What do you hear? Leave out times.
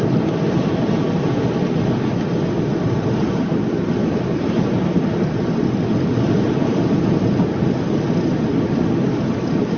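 Car driving at steady speed, heard from inside the cabin: an even engine and tyre rumble.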